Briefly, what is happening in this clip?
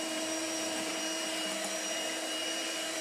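Electric hand mixer with twin wire beaters running steadily in a glass bowl of egg and sugar cake batter.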